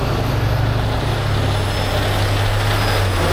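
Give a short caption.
Heavy truck diesel engine running steadily.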